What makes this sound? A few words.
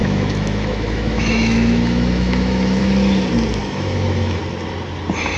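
vehicle engine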